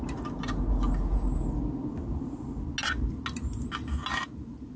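Metal spoon clinking and scraping in an open tin can as fruit cocktail is scooped out into a bowl: several sharp clinks, a couple with a faint ringing after them, over a low steady hum.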